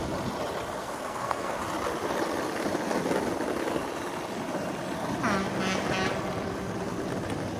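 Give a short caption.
Steady rush of road and wind noise while riding a longboard through city traffic, with two short, high-pitched horn honks.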